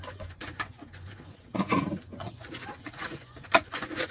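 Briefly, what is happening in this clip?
Irregular light clicks and taps from hand work on a window-screen frame, with a pigeon cooing in the background.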